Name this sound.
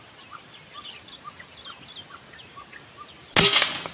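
air rifle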